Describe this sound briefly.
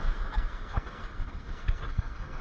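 Shallow sea water splashing and sloshing around a surfboard as it is towed through the water, with wind rumbling on the camera's microphone. A few short, sharp taps stand out from the splashing.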